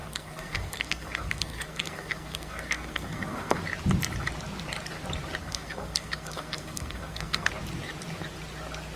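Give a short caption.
A cat chewing a raw chicken back.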